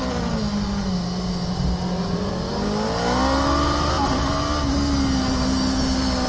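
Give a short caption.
Kawasaki superbike's inline-four engine heard from its onboard camera at racing speed.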